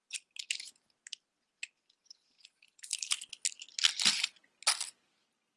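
Costume jewelry being handled: metal chains and pendants clicking and rustling, with a cardboard display card rustling. The sounds come as scattered short clicks and crinkles, busiest and loudest about three to five seconds in.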